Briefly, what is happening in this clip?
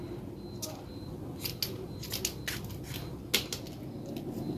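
A scattered series of small, sharp clicks and ticks from hands working the waxed-thread stitching of a leather keychain, over a faint steady hum.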